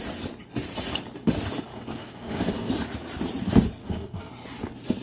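Hands rummaging through packing peanuts and tissue paper in a cardboard box: irregular rustling and crinkling.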